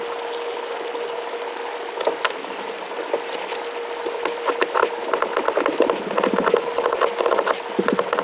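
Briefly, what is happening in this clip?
Utility knife blade carving a small wooden lure blank by hand: bursts of quick, sharp clicking cuts into the wood.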